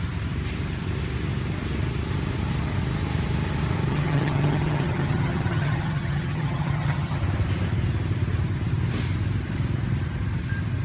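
Steady low background rumble, with a few faint ticks.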